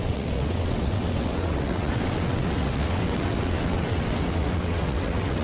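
Waterfall rushing steadily down a narrow rock gorge, a constant roar of falling water that grows fuller about half a second in.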